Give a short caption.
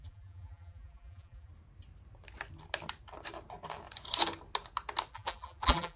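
Hands opening a cardboard hanger box of trading cards.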